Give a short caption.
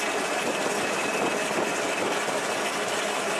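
Billard T75 diesel locotracteur running steadily, heard from inside its cab as it hauls a narrow-gauge train along the track.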